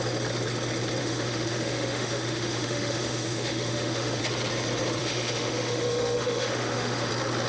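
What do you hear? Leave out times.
Drill press running, its small number 53 bit drilling the detent-ball hole through a folding knife's lock bar.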